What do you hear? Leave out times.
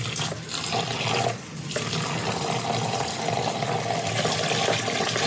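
Water running from a tap into a basin in a sink while leafy greens are washed by hand.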